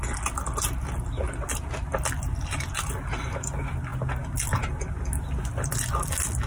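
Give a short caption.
A person chewing a mouthful of pepperoni pizza with the mouth closed: faint, irregular wet clicks and smacks of chewing.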